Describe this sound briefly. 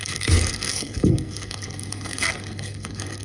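Adhesive tape being peeled and pulled off a wristwatch, crinkling and tearing in irregular crackles.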